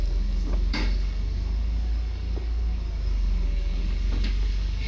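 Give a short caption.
Road-rail excavator's diesel engine running steadily at a low rumble, with sharp metal clanks now and then as the machine and its grab work on the track.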